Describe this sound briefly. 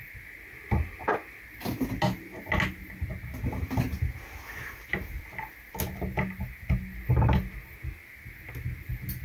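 Small clicks and knocks of 3D-printed PETG rest parts being handled, as friction knobs are fitted and threaded into a shooting rest top. The knocks are irregular.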